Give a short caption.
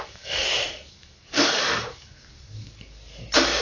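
A man breathing out hard in short, forceful bursts with the effort of one-arm push-ups: four sharp exhales, the last after a longer pause.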